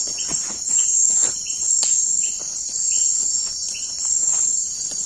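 Night chorus of crickets and other insects: a steady high shrill that swells and eases about once a second, with a short repeated chirp about twice a second and occasional soft rustles.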